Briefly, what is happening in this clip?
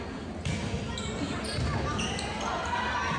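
Volleyball rally in a reverberant gym: the ball struck several times between scattered calls from players.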